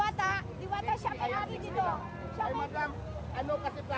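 Several people talking and calling out at once, with voices overlapping, over a steady low rumble.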